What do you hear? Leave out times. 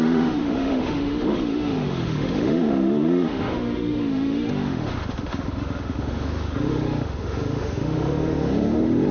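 Yamaha 250 YZF motocross bike engine revving up and falling back again and again as the throttle is opened and closed while riding.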